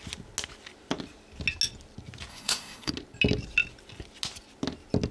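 Clear tube-shaped blade covers being pulled off Power Grip carving tools one at a time and dropped onto the desk. The sound is a series of sharp, irregular clicks and light clinks, with soft handling rustles between them.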